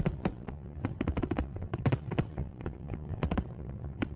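Fireworks display: a rapid, irregular string of sharp bangs and crackles from shells bursting, over a steady low rumble.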